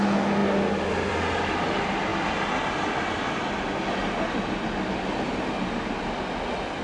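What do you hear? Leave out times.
Diesel-hauled passenger train passing.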